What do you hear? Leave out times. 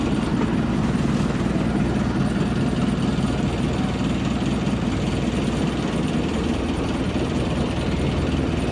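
Engine of a motorized outrigger fishing boat running steadily while the boat is under way.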